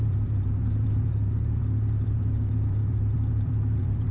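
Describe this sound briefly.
Straight-piped exhaust of a 1994 Chevy S10 pickup, heard from inside the cab as the truck cruises at steady speed: a loud, even low drone that holds one pitch.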